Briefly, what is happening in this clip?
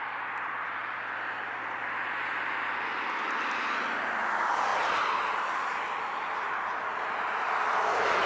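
Road traffic.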